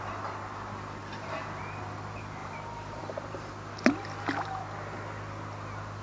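Two sharp knocks about half a second apart, a little past the middle, from handling a small carp being unhooked over a landing net, over a steady low hum.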